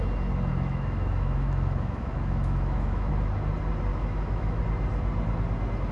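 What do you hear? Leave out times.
Diesel railcar's underfloor engine running with a low rumble as the train pulls out of the station, heard from inside the passenger cabin.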